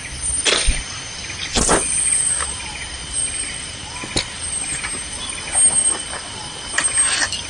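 Tropical forest ambience: insects keep up a steady high-pitched drone. A handful of sharp knocks or clunks sound over it, the loudest about a half and one and a half seconds in.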